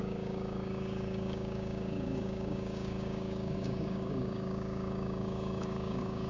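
Motor water pump running at a steady speed with an even, unchanging hum, pumping water out to drain the stream.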